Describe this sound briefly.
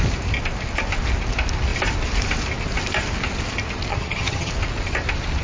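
Steady rumble of wind and tyre noise from a bicycle riding on a paved road, picked up by a handlebar-mounted camera, with scattered clicks and crackles.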